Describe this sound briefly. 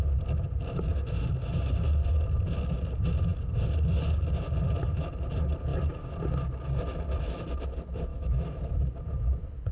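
Wind buffeting a small camera's microphone on the deck of a moving passenger boat, a heavy uneven rumble over the steady hum of the boat's engines.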